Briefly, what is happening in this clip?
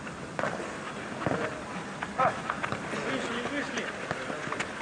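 A football being kicked on a turf pitch: several separate sharp thuds scattered through.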